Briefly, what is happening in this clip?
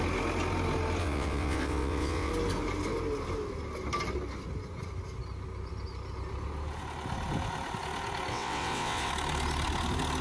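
Farm tractor engine running as it pulls a plow through the soil.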